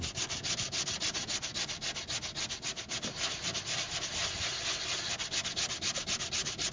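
80-grit sandpaper on a hand sanding block rubbing back and forth over cured Bondo body filler on a car door, a steady scratchy hiss in quick, even strokes of several a second, knocking the filler down level.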